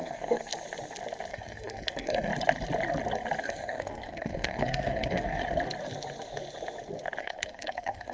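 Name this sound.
scuba bubbles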